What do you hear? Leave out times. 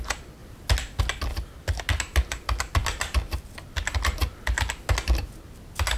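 Typing on a computer keyboard, heard from some distance: irregular runs of key clicks broken by short pauses.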